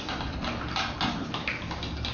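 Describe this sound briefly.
Several cats eating wet food from stainless steel bowls: a continuous, irregular run of small wet chewing and lapping clicks, with light clinks of the metal bowls against their wire stands.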